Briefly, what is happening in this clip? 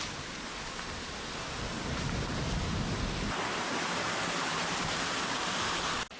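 Steady rush of running water, breaking off and changing level abruptly a few times.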